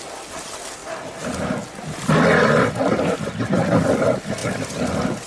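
Brown bears growling and roaring. A loud rough burst comes about one and a half seconds in, followed by more pulsing growls.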